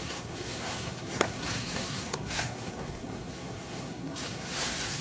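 Thin plastic dog waste bag being worked open by hand: a few faint crinkling clicks, then a longer rustle of the plastic about four and a half seconds in.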